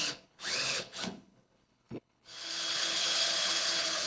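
Cordless drill with a 5/16-inch socket driving the unit's mounting screws, heard faintly. There are two brief spurts of the motor in the first second or so, then a steadier run of about two seconds that stops near the end.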